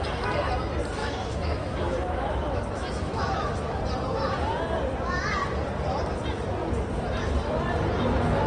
Radio Rijeka, Rijeka, balcony
City sounds @ summer time. recorded from balcony of Radio Rijeka (5m above street level).
8 July, 22:40